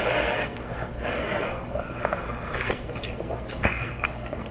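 Bean cooking broth slurped from a ladle: a slurp that ends less than a second in and a softer one about a second later. Then come small wet mouth clicks and lip smacks as the broth is tasted.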